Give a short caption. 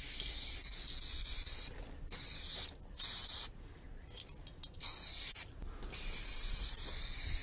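Aerosol spray paint can hissing as a graffiti tag is painted on a wall: several short bursts.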